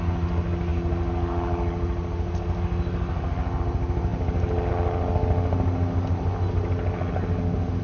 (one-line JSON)
{"title": "West Kingsdown, UK - World Superbikes 2002 ... Qual(contd)", "date": "2002-07-27 11:30:00", "description": "World Superbikes 2002 ... Qual(contd) ... one point stereo mic to minidisk ...", "latitude": "51.35", "longitude": "0.26", "altitude": "152", "timezone": "Europe/London"}